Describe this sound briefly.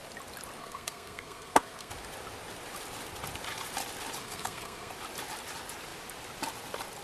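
Water trickling and splashing as a mesh net trap is lifted out of shallow muddy water and its contents shaken into a plastic bucket, with irregular splashes and scattered clicks and rustles.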